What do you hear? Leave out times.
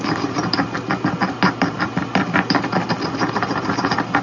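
Stone pestle crushing roasted green chiles in a stone molcajete.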